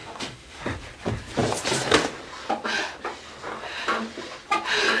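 A scuffle in a small room: a run of knocks, bumps and footsteps as a person is pulled through a doorway, with a louder cluster of knocks near the end.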